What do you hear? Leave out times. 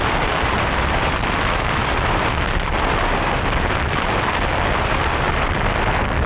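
Steady wind rushing over the microphone on the deck of a boat under way, mixed with the hiss of the choppy water: one even, unbroken roar.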